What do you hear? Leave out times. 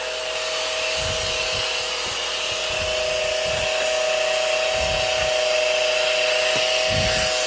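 Unbranded budget canister vacuum cleaner running.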